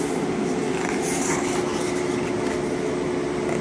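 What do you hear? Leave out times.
A paper yearbook page being turned.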